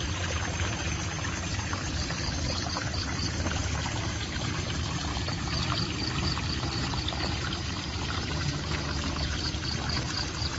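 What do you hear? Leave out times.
Irrigation water trickling steadily through a flooded rice paddy.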